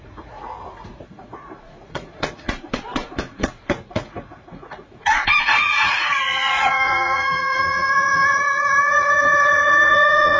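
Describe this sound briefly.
Rooster crowing.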